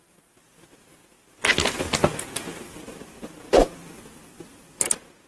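Handling noise from KDM Eco 165 neckband earphones being picked up and an earbud put into the ear: a cluster of clicks and scuffs about one and a half seconds in, one loud short thump just under four seconds in, and two quick clicks near the end.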